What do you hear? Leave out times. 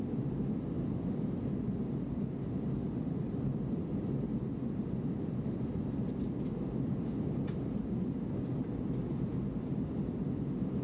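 Steady low cabin noise inside an Airbus A320-214 in descent: its CFM56 engines running and air rushing past the fuselage, heard from a window seat.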